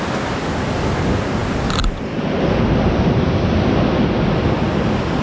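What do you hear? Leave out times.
Ocean surf breaking and washing up a sandy beach, a steady rushing noise, mixed with wind buffeting the microphone.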